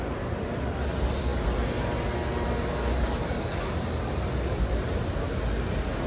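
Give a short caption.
Airbrush hissing as it sprays paint with compressed air.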